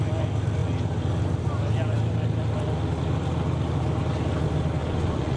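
Steady low rumble of drag-racing car engines running at the starting line.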